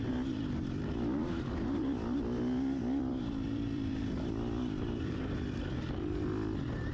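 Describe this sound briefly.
GasGas EX 250F dirt bike's four-stroke single-cylinder engine, heard close from on the bike as it is ridden, its revs rising and falling again and again.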